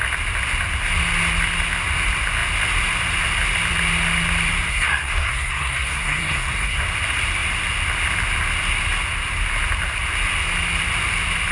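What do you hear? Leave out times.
Steady wind rush over the onboard camera's microphone of a Dynam Hawk Sky RC plane gliding without motor power, with a faint low hum coming and going.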